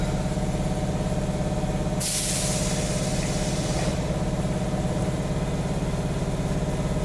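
10-series subway train standing at the platform with a steady low hum from its on-board equipment. A brief hiss of compressed air comes at the start, and a longer one of under two seconds about two seconds in, from the train's air brakes.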